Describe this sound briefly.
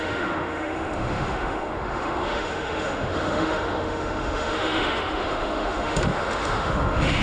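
Steady drone of a distant engine holding several tones.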